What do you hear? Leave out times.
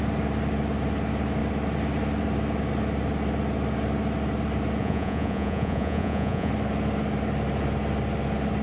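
Light single-engine aircraft's piston engine and propeller heard from inside the cockpit, running steadily on final approach.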